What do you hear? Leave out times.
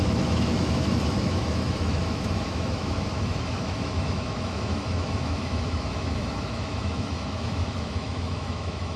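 1995 Tempstar SP80 gas furnace running with its gas burners lit and the draft inducer fan going.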